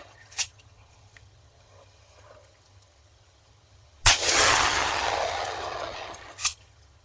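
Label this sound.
revolver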